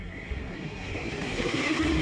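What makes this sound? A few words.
electric locomotive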